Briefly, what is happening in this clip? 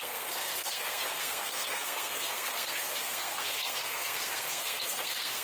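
Steady rain falling into a flooded yard, with frequent sharp ticks of single drops.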